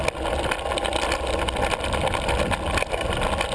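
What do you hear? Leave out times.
Wind rumbling over a handlebar-mounted GoPro Hero 2 and the rattle and jolting of a Yeti ASR5 mountain bike descending a rough dirt trail.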